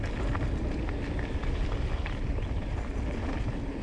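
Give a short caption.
Mountain bike ridden along a woodland trail, heard from a camera on the bike or rider: a steady rumble of tyres over dirt and rocks.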